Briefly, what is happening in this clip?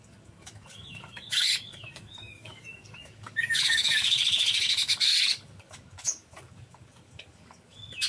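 Caged blue-winged leafbird (cucak cungkok) singing.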